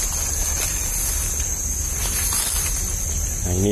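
A steady high-pitched drone of forest insects, with leaves and undergrowth rustling and a few soft crackles as someone pushes through the brush.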